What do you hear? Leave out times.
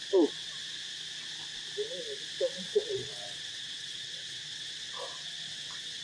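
Steady high-pitched insect chorus, with a few short animal calls over it.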